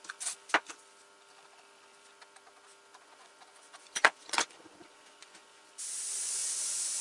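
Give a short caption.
A few clicks and knocks of tools being handled.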